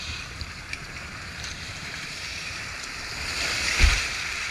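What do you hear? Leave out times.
River whitewater rushing around a kayak as it is paddled through rapids, with scattered splashes.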